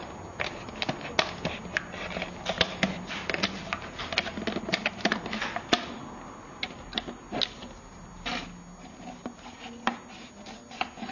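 Scissors cutting through a thin plastic PET cola bottle: many irregular sharp snips and crackles of the plastic as the blades close.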